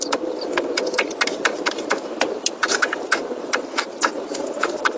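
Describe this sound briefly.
Long-handled digging bar jabbed again and again into the soil to dig a post hole.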